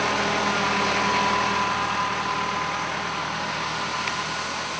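Tractor engine running steadily while the tractor skids logs held up by the chains of a hydraulic winching skidder.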